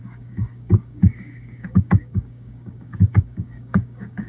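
Irregular short clicks and taps, like typing on a computer keyboard, about a dozen in all, over a steady low hum.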